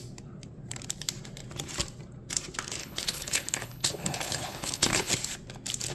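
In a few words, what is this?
plastic wrapper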